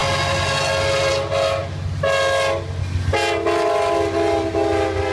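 Diesel locomotive's multi-note horn sounding in three loud blasts, the last one long and lower in pitch, over the steady low rumble of the passing train.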